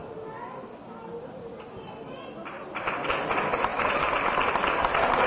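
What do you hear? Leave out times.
Audience in a large hall.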